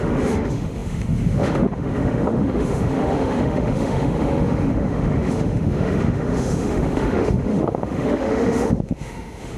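Santa Cruz Megatower full-suspension mountain bike descending a dirt trail at speed: a steady rush of tyre roar and wind on the microphone, with a few sharp knocks from the bike over bumps. The noise drops briefly just before the end.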